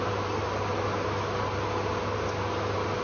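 An air curtain (door blower) mounted above the shop doorway running: a steady fan rush with a low hum and a faint steady tone underneath, loud enough to be a nuisance.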